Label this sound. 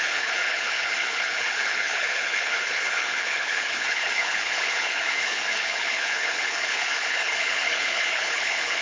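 heat tool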